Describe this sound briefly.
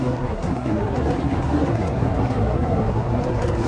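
Steady engine and road noise heard from inside a moving vehicle's cab as it drives along.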